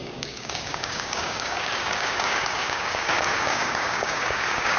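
Audience applauding: a burst of hand clapping that starts about half a second in and fills out into steady applause.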